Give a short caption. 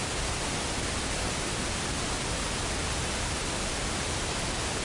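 Steady, even background hiss, the recording's noise floor, with no other sound.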